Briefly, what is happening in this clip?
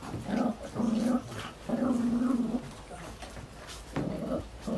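Dog growling in about six short, low, drawn-out bursts.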